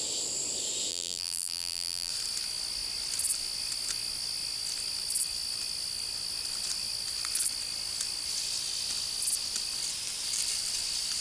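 Insects trilling: a steady high-pitched drone with a short, higher chirp about every two seconds.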